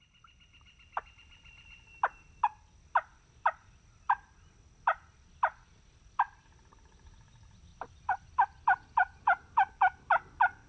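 Turkey clucking and cutting: short, sharp notes, a few scattered at first, then a fast run of about four or five a second near the end.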